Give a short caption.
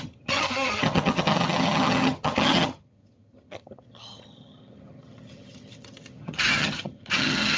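DeWalt cordless drill/driver driving screws into a boat's wooden frame in short bursts.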